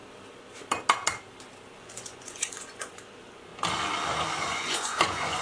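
A few light clicks and knocks, then, about three and a half seconds in, an immersion blender switches on and runs steadily, beating raw eggs in a glass baking dish.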